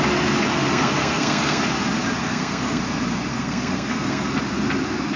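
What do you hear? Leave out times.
A JCB 3DX Super backhoe loader's diesel engine runs loudly under load as the machine pushes dirt with its front bucket. The engine note rises in pitch a few times as it revs up to work.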